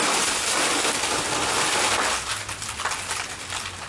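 Foil helium balloon crinkling and crackling as it is squeezed in the hands and held to the mouth to breathe in the helium. It is loudest in the first two seconds and then grows fainter.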